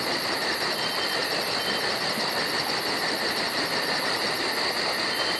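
A steady, high-pitched chirring like insects, with a fast even pulse of about five beats a second over a constant hiss.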